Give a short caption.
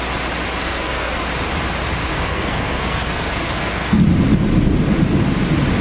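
Steady rain.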